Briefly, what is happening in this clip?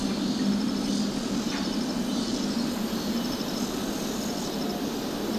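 Boeing 777-300ER jet engines heard from a distance as a steady low rumble.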